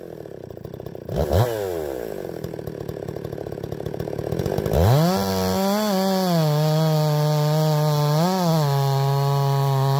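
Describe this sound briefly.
Muffler-modded Husqvarna 254XP two-stroke chainsaw cutting through ash logs, its engine pitch dipping and recovering again and again as the chain bites.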